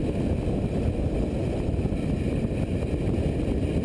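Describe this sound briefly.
Steady low rush of wind on the microphone of a camera riding on a moving motorcycle, with the bike running underneath at cruising speed.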